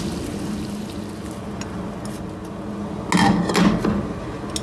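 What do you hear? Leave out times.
Chopsticks tapping and scraping against a stainless steel bowl in scattered clinks as julienned carrot is tossed with seasoning and sesame.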